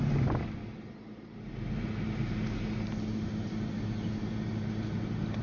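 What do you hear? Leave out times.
Car engine and road noise heard from inside a moving car.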